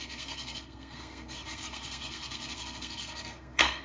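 Chalk pastel stick rubbing and scratching on paper in quick, faint back-and-forth strokes, with brief pauses. A single sharp tap near the end.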